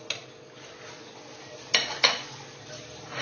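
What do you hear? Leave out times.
A metal serving utensil clinking against a ceramic plate as fried chicken drumsticks are arranged on it: a few separate clicks.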